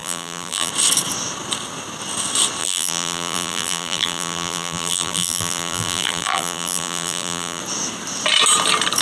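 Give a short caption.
Kitchen knife chopping onion on a round wooden cutting board: scattered sharp taps at an uneven pace.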